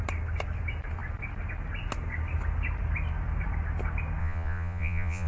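Small birds chirping in the background, many short high chirps over a low steady hum, with a few sharp clicks scattered through.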